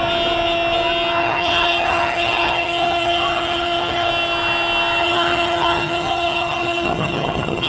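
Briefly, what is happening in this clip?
Car horn held down in one long, unbroken blast at a steady pitch, over the voices of a passing crowd.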